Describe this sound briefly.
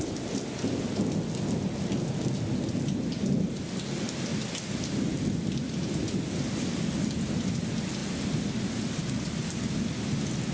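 Heavy rain pouring down steadily.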